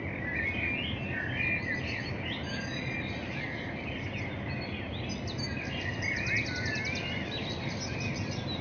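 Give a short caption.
Dawn chorus of many songbirds singing and chirping at once.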